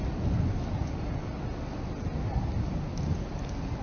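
Outdoor street ambience: a steady hiss with an uneven low rumble of wind on the microphone, and a few faint ticks near the end.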